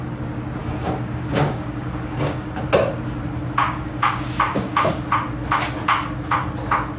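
A spoon scraping sambal out of a pan into a container. There are a few separate scrapes at first, then a quick regular run of about three strokes a second through the second half, over a steady low hum.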